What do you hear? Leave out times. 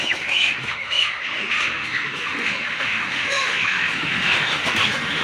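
A large flock of kampung (Indonesian native) chickens clucking continuously, many birds calling over one another.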